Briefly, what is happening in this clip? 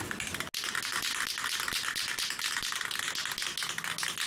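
Aerosol can of water-based matte black spray paint being shaken hard, its mixing ball rattling rapidly inside.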